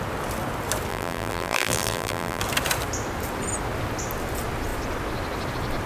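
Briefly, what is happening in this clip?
Chopping blows on a wooden pole.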